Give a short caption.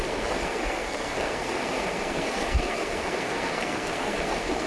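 Shallow river running over stones: a steady rush of flowing water, with a few brief low rumbles.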